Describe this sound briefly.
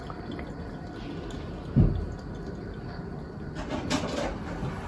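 Hot water poured in a thin, slow stream from a kettle onto coffee grounds in a gold metal cone dripper, trickling and dripping through into the glass server.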